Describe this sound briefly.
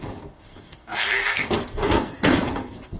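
A child making animal noises in play as a pretend saber-toothed beast, in irregular bursts, mixed with knocks and bumps of bodies and a wooden-framed board on the floor.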